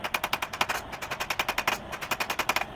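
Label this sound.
hammering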